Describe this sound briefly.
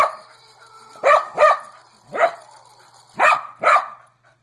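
A dog whining and yipping.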